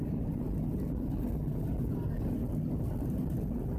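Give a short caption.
Cabin noise of a Boeing 737-700 during the takeoff roll: its CFM56-7B engines at takeoff power make a loud, steady, low rumble inside the cabin.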